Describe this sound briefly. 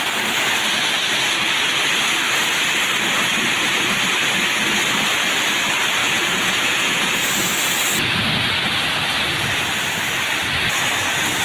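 Heavy tropical rain pouring down in a steady, unbroken rush.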